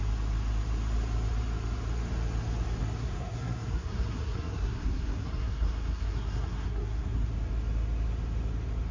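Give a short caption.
Truck engine running steadily under way, heard from inside the cab as a constant low drone with road noise.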